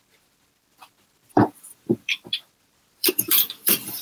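Vegetable peeler shaving the tough skin off the lower part of an asparagus spear laid on a cutting board: a quick series of short scraping strokes in the last second and a half, after a single light knock about a second in.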